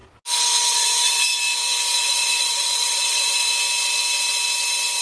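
Power tool switched on, starting suddenly about half a second in, then running at a steady, even pitch with a strong whine over a hiss, as it is used to cut the head off a 3/8-16 steel bolt.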